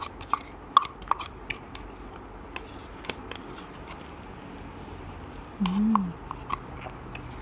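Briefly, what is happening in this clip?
Spoon scraping and tapping the inside of a plastic yogurt cup, with wet mouth sounds of eating yogurt off the spoon.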